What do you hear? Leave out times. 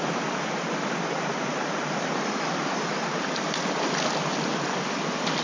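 Creek water flowing over a shallow riffle, a steady, even rush.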